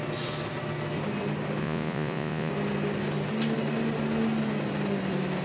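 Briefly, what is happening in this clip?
Semi truck's diesel engine running at low speed while the rig reverses, a steady low hum.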